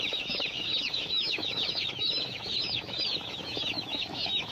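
A flock of dozens of newly hatched broiler chicks peeping nonstop, many short, high, falling peeps overlapping into a dense chorus.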